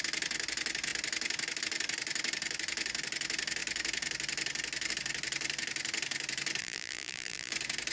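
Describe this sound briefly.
Dozens of small Axicom signal relays on a single-board relay computer switching as it runs a program at high clock speed, making fast, continuous clicking with no pauses.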